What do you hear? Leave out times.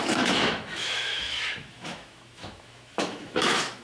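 Old plank subfloor being pried up with a hooked pry bar and thrown onto a pile: irregular cracks, knocks and clattering boards, with short squeals as nails pull out of the wood.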